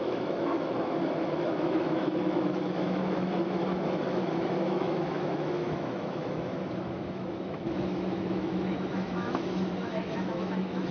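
Steady air-conditioning hum of a parked airliner and its boarding bridge, a low even drone. Faint voices of passengers and crew join in during the last few seconds.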